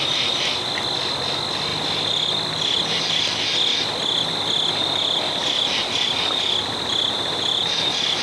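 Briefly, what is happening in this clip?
Crickets and other night insects calling.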